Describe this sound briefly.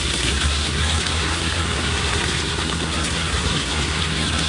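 A Ford Tri-Motor's three radial engines running at low power, a steady low drone.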